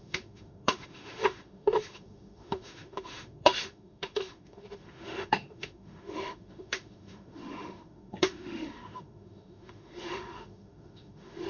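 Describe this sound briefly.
Boiled potatoes being mashed in a metal pot.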